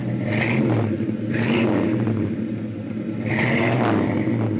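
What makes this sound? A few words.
car engine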